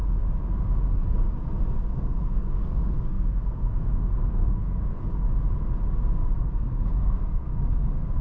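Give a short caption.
Road noise heard from inside a moving car: a steady low rumble of engine and tyres on tarmac.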